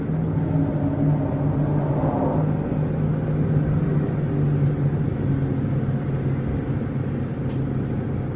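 A steady machine hum with a low, slightly wavering pitch, and a few faint light clicks.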